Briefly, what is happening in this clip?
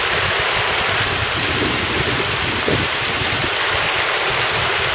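Shallow river water rushing over flat rocks, a steady, even hiss.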